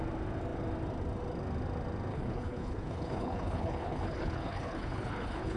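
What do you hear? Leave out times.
Cessna Citation II's twin Pratt & Whitney JT15D turbofan engines running at taxi power, heard from inside the cockpit.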